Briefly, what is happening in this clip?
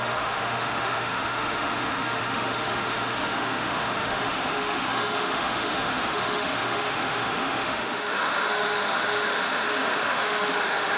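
Kearney & Trecker milling machine running steadily while a Tungaloy carbide face mill takes a light skim cut across a cast iron fixture plate.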